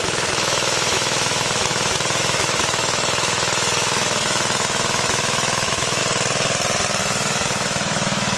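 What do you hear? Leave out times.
Small tractor's engine running with a fast, even beat as the tractor drives slowly across paving.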